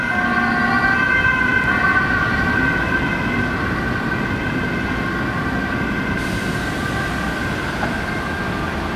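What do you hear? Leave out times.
Ambulance siren alternating between two pitches as the ambulance approaches on an emergency run.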